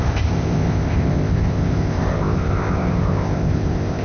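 Steady low rumble of background noise, with faint voices in the background.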